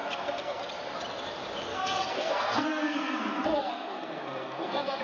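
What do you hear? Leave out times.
Basketball bouncing on a hardwood court during play, with indistinct shouts and voices from players and spectators echoing in a large sports hall.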